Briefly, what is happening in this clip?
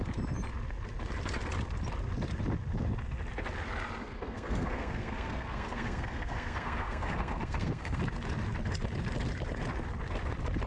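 Wind buffeting an action camera's microphone on a mountain bike ridden fast over dirt trail, with tyre noise and frequent knocks and rattles from the bike over bumps.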